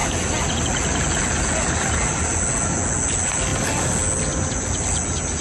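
Insects chirring steadily at dusk, a faint, thin, high-pitched drone that does not let up.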